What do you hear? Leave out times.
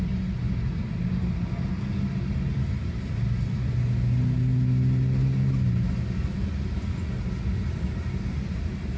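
Union Pacific mixed freight train passing a grade crossing: freight car wheels rolling on the rails, making a steady low rumble.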